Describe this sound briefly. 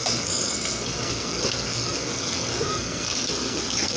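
Steady hiss of shop background noise, with a handful of short sharp clicks and knocks scattered through it.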